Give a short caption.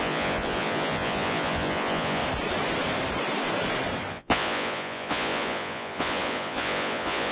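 AK-47 rifle fire into an armored SUV's windshield.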